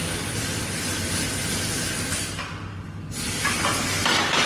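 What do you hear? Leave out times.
Heavy steel fabrication work.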